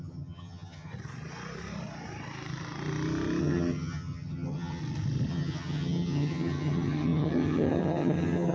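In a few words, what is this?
vehicle engine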